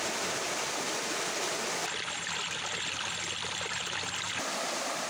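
Flowing stream water, a steady rush of noise. Its sound changes from about one and a half to four seconds in, with faint high peeps over it.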